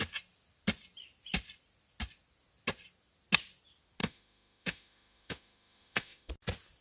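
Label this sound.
chopping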